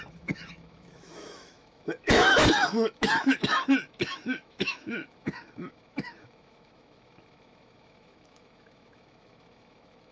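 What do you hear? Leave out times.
A man's coughing fit.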